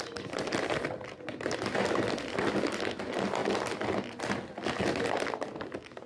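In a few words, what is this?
plastic packaging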